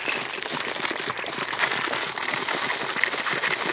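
Air blown through a drinking straw into a plastic cup of compost tea, bubbling steadily for about four seconds: the brew being aerated.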